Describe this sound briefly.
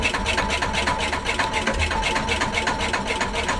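Fishing boat's engine running steadily, with a fast, even beat and a steady hum over it.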